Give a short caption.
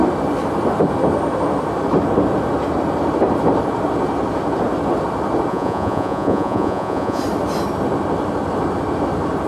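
KiHa 100 diesel railcar running along the line, heard from the front of the train: a steady rumble of engine and wheels on rail.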